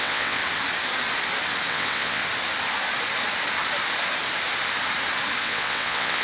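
Steady, even high-pitched hiss with no distinct events: outdoor background noise.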